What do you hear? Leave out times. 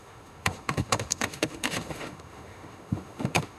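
A dog's paws knocking and scraping on a hollow upturned plastic tub as it climbs onto it, in several bursts of sharp clatter.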